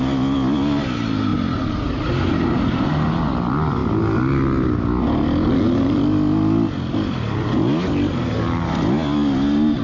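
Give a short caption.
KTM motocross bike's engine revving up and dropping off again and again as the rider accelerates, shifts and rolls off around a dirt track, heard on board the bike.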